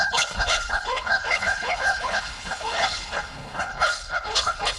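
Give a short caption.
A flock of geese honking.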